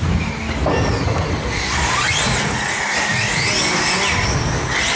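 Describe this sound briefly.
RC race cars' motors whining, pitch sliding up and down again and again as the cars speed up and slow down around the track, over a low rumble.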